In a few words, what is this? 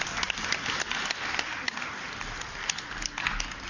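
audience applause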